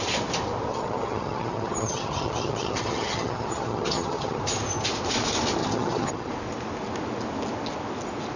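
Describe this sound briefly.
Outdoor ambience: short, high chirps of small birds a few times, over bursts of rustling.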